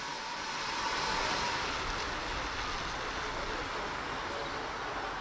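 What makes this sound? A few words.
steam leak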